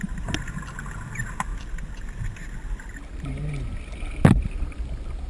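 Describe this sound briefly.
Muffled underwater sound through a GoPro's waterproof housing: a constant low rumble of moving water, with the whine of a distant boat motor coming and going in two stretches.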